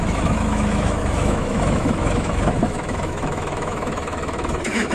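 Sonalika DI RX tractor's three-cylinder diesel engine running steadily as it pulls a loaded trolley over muddy ground, dipping briefly near the end.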